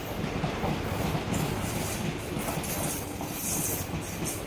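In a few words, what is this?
passenger train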